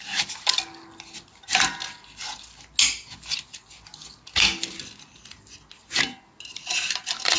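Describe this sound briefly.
A small screwdriver prying and scraping at the plastic casing of a 4R25 6V lantern battery, with scattered sharp clicks and cracks of plastic between softer scraping, as corroded cells are worked loose.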